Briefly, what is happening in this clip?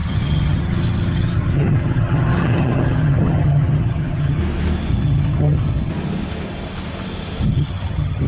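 Street traffic.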